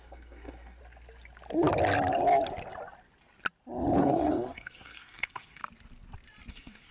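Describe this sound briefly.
A child's voice heard through water by a submerged camera, muffled and low.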